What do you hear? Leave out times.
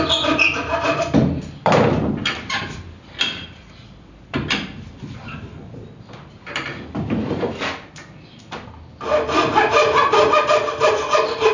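A hand tool scraping back and forth on a wooden frame clamped in a vise, in three spells of quick strokes.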